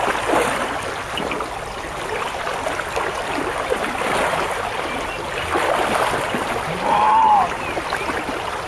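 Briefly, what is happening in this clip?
River water running over a shallow riffle.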